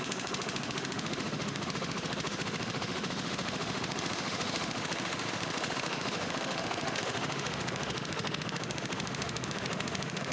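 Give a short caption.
Old tractor engines pulling plows under load. First a Landini hot-bulb tractor's single-cylinder two-stroke engine firing in rapid, sharp, regular exhaust beats.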